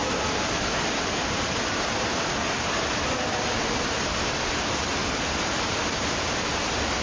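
Small waterfall inside a rock cave, with a steady rush of falling water.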